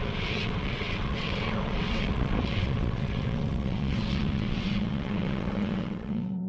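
An engine running steadily under a hiss that pulses about three times a second. It cuts off suddenly near the end.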